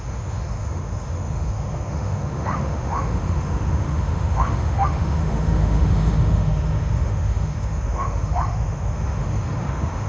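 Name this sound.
insects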